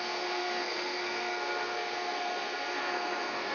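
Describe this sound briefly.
Landis cylindrical grinder running under power: a steady motor whine and hum with a few steady tones that come and go.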